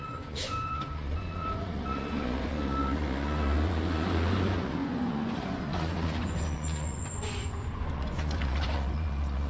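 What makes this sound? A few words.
garbage truck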